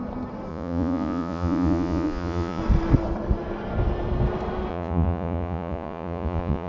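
Engwe Engine Pro e-bike's hub motor whining, its pitch rising slowly as the bike gathers speed, then fading out about four and a half seconds in. Under it runs a steady low rumble of wind and tyres.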